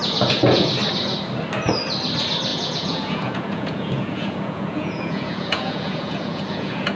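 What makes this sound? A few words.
bird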